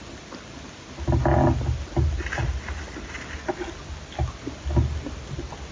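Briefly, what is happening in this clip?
Close-up chewing of boiled corn kernels: soft, irregular mouth noises and small clicks.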